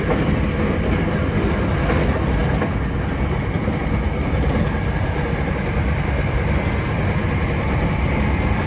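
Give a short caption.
Hankyu 7300 series electric train running at speed, with a steady rumble of wheels on rail.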